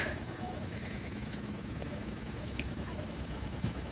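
An insect trilling steadily with a high, fast-pulsing tone, with a brief hiss at the very start.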